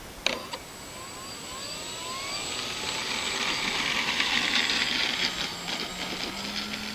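Electric motor and propeller of a Durafly Monocoupe RC plane spinning up for take-off: a sharp click, then a rising whine with a rushing propeller noise that builds to a peak about halfway through and eases off over the last couple of seconds.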